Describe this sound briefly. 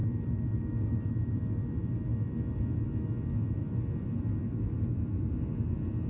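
Jet airliner's turbofan engines heard from inside the cabin spooling up to takeoff thrust.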